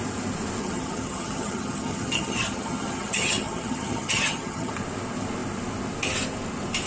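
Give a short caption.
Metal ladle clinking and scraping against a wok as diced winter melon and crab sticks are stirred, in irregular sharp knocks, some ringing briefly. Under it, a steady hiss of the food simmering in the pan.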